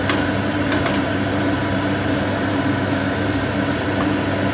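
Steady background hum and hiss, with a few light clicks in the first second or so from a spoon against a frying pan as instant noodles are broken apart in boiling water.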